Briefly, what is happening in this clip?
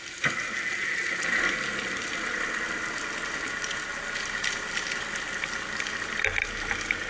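Underwater sound picked up by a GoPro in its waterproof housing on a fishing rig.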